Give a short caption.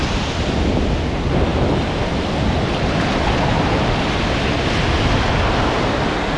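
Ocean surf breaking and washing up the sand, with wind buffeting the microphone.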